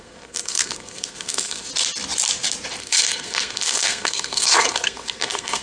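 Foil trading-card pack being torn open by hand: crinkling and ripping of the foil wrapper in a run of crackles that starts about half a second in.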